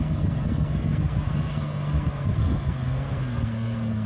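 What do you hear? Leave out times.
Off-road 4x4's engine running steadily under load as it wades through shallow floodwater.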